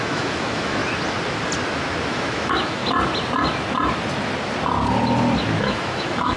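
Domestic pigs grunting: a quick run of four short grunts about two and a half seconds in, then a longer grunt, and one more short one near the end, over a steady background hiss.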